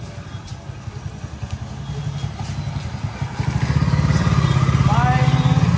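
Motorcycle engine running at low speed, a steady low putter that grows louder about halfway through.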